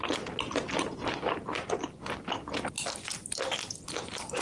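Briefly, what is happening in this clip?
A person eating spicy seafood close to the microphone.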